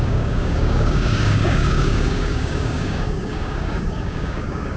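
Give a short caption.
Street traffic: cars and motorbikes running past in a steady rumble.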